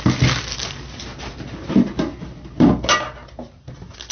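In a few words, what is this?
card packaging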